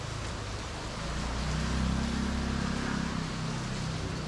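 Heavy rain hissing steadily. A vehicle engine rumbles nearby, swelling from about a second in and fading near the end.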